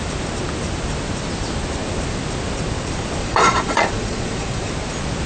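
Two light metallic clinks about half a second apart, a little past the middle, as brass rods are set down on a metal plate; otherwise faint room tone.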